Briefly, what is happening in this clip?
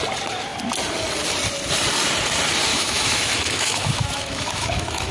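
Thin plastic bag rustling and crinkling as it is handled, with small crackles and clicks throughout.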